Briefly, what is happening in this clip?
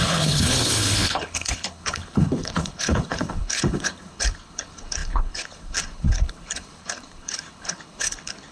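Spinning reel being cranked as a topwater spook lure is worked back, giving many short, irregular mechanical clicks.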